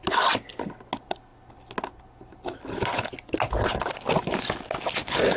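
Trading-card pack wrapper crinkling and tearing as hockey card packs are opened, with cards clicking and sliding against each other in quick, uneven bursts.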